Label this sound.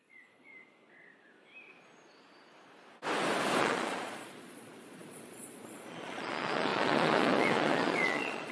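ocean waves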